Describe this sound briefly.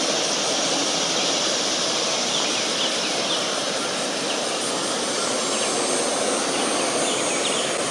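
Outdoor ambience.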